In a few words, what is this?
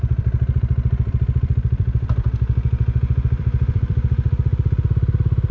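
motorcycle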